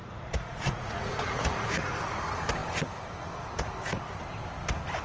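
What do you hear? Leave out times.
Heavy knife chopping into a young green coconut's husk, paring it down.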